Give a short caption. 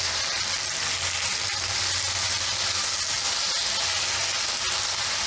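Sliced ridge gourd sizzling in hot oil in a nonstick pan as it is stirred with a silicone spatula: a steady frying hiss.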